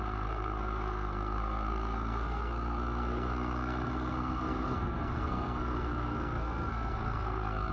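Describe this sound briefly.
500 mini sprint race car's engine at racing speed, heard from the cockpit, its pitch rising and falling in a slow repeating cycle as the throttle is opened and eased around the oval.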